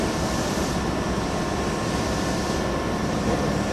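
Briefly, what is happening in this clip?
Tobu 8000 series electric train at a station platform: a steady electrical hum with four short bursts of hissing air.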